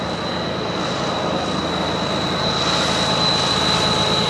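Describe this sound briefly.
BNSF freight train led by GE Evolution-series diesel locomotives approaching round a curve and growing steadily louder, with a continuous high wheel squeal.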